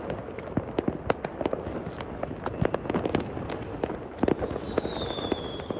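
Firecrackers and fireworks going off in quick succession, a dense crackle of many sharp pops. From about four and a half seconds in there is a falling whistle, and near the end comes one loud bang.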